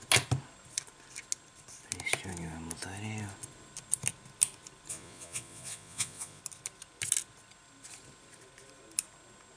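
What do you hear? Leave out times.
Scattered sharp clicks and taps of metal tweezers and a tool against the small metal parts and frame of an opened iPhone 6 as the coaxial antenna cable connector is fitted.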